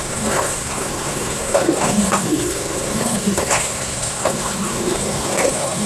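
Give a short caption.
Marinated chicken pieces sizzling in hot oil in a flat frying pan, with a spatula now and then scraping and tapping the pan as they are turned. The pieces are browned and nearly cooked.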